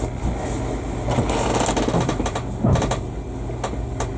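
Grey plastic model-kit sprue being handled and laid down on a cutting mat: light plastic rattling and clicks, with a sharper knock about three seconds in.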